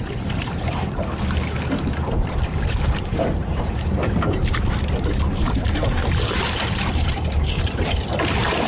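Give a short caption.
A hooked steelhead thrashing and splashing at the surface beside a boat.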